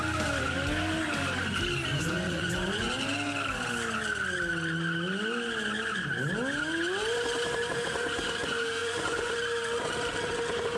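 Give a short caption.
Kawasaki sportbike engine revving up and down during a burnout, with the rear tyre squealing as it spins on the paving.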